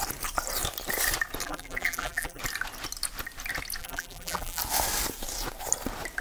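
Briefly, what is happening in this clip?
Close-miked mouth sounds of eating a frozen jelly log: wet sucking and slurping with crackles and small bites on the icy jelly, going on steadily without a break.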